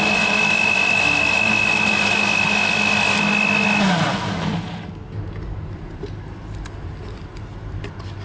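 Philips countertop blender's motor running steadily, puréeing a spice paste with a little water, then switched off about three and a half seconds in and spinning down. Faint clicks follow.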